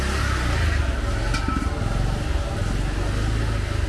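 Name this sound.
rumble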